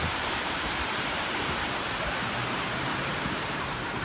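Wind on the microphone and small waves washing onto a sandy lake shore, making a steady, even noise.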